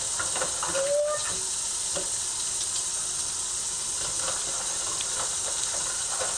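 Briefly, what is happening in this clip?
Kitchen tap running steadily into the sink while a pan is washed, as a steady hiss of water.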